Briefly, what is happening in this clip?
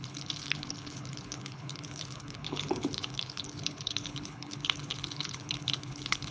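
Potato and eggplant cubes deep-frying in hot oil.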